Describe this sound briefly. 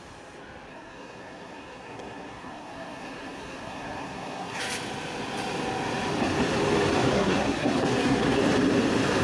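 SNCF TER 2N NG double-deck electric multiple unit passing close by.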